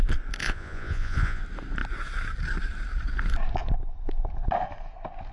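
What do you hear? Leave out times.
Snowboard sliding down a groomed run: the board's edges hissing and scraping on the snow under a steady low rumble of wind buffeting the microphone.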